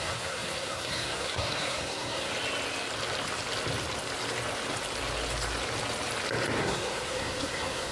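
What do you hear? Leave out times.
Breaded steaks shallow-frying in oil in a pan, giving a steady sizzle and crackle.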